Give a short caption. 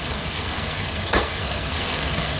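Red wine sauce with mushrooms and chicken breasts sizzling and simmering in a frying pan, a steady hiss.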